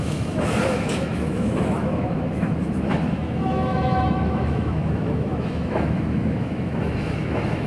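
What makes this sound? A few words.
train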